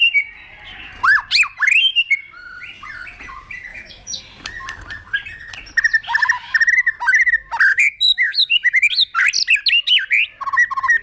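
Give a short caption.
White-rumped shama singing: quick, varied whistled phrases that sweep up and down, with a few sharp clicks among them.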